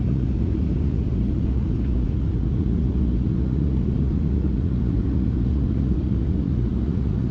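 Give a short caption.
Airliner jet engines at takeoff power heard from inside the cabin: a steady, loud, low rumble as the plane lifts off the runway and climbs away.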